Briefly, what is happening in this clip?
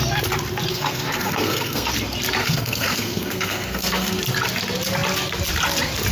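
Water scooped by hand from a plastic bucket and splashed onto a little black cormorant and wet concrete, with many small splatters and drips.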